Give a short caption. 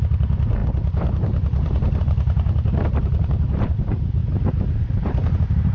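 Cruiser motorcycle's engine running steadily while under way, heard from the rider's seat.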